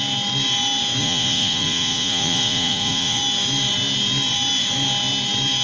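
CNC router's high-speed spindle whining steadily as a 4 mm end mill spirals down into cast aluminum plate, cutting a 6.8 mm hole, with a low pulsing about three times a second.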